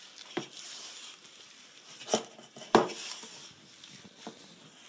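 Hands mixing and kneading a soft butter-and-flour biscuit dough in a bowl as a little more flour is worked in, a rustling, scraping noise. A few sharp knocks cut through it, the loudest about three seconds in.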